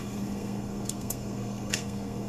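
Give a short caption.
Soft, wet scraping and several light clicks of a plastic scoop as sticky oatmeal batter is spooned from a bowl into a metal muffin tin, over a low steady hum.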